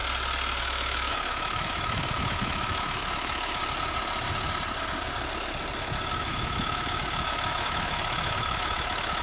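Belarus T-40 tractor's air-cooled diesel engine idling steadily while the tractor sits stuck in mud, with a slight change in the low rumble about a second in.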